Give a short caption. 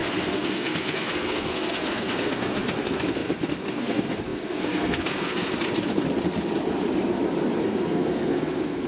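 Miniature railway locomotive running along the track: a steady rumble of its wheels on the rails, with many quick clicks over the rail joints.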